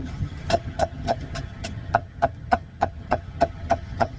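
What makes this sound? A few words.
cleaver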